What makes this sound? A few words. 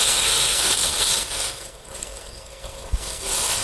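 plastic bag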